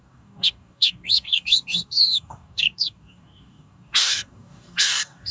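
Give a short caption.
Oriental magpie-robin (kacer) singing: rapid bursts of varied high chirps, whistled notes and sharp calls, broken by short pauses.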